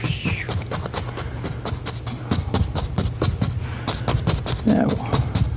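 Paintbrush bristles dabbing and tapping on a stretched canvas, many quick irregular taps as foliage is stippled in, over a low steady hum.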